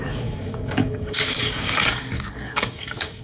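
Cut-out paper craft pieces rustling and sliding as they are handled and turned over on a wooden table. The loudest rustles come just before the halfway point, and two short ticks follow near the end.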